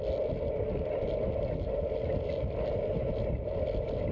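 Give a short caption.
Steady wind rush and tyre rumble on pavement, picked up by a camera riding on a moving bicycle.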